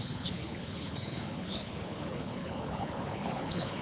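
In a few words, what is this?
bird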